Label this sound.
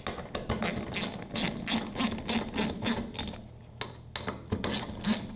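ratchet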